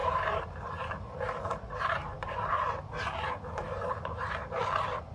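A spoon scraping around a steel saucepan as a milk mixture is stirred, in rhythmic strokes about twice a second that stop near the end.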